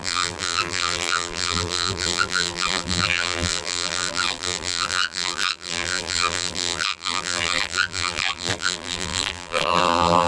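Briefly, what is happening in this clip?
Bow drill in use.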